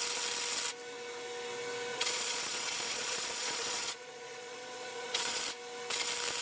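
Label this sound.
welder and grinder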